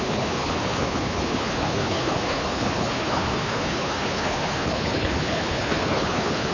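Whitewater rapids of the Parvati River rushing over boulders: a loud, steady rush of water.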